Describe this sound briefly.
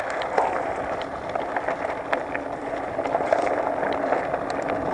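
Mountain bike rolling downhill over a dry, loose dirt and rock trail: steady rushing tyre noise with frequent small clicks and rattles from the bike.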